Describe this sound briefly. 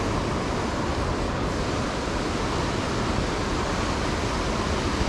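Whitewater of a mountain river rushing over rocks: a steady, loud rushing noise.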